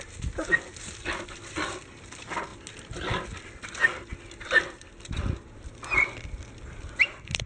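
Large dog biting and tugging at a standing sapling branch: irregular crunching and crackling of wood, a heavier knock about five seconds in and a sharp snap near the end. The branch is too thick for the dog to break off.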